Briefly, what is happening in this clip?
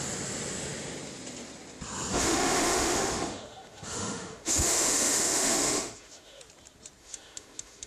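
Propane burners of hot-air balloons firing.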